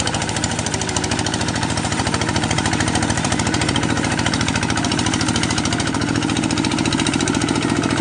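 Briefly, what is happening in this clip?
Two-wheel hand tractor's single-cylinder diesel engine running steadily with a rapid, even knock as the cage-wheeled tractor plows a flooded rice field.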